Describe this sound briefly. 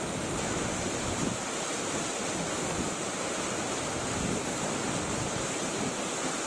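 Whitewater river rapid rushing loudly and steadily, an even roar of churning water.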